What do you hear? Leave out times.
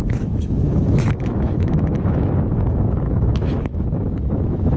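Wind buffeting the microphone of a camera mounted on a moving recumbent trike: a steady low rumble with scattered light clicks.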